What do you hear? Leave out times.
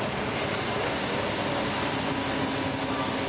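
The DC-3 Dakota's twin radial piston engines are heard from the flight deck during the landing, with a steady rushing noise.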